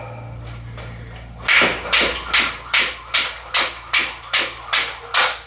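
Skipping rope in steady use: the rope slapping the floor and feet landing in an even rhythm of about two and a half strikes a second, starting about one and a half seconds in.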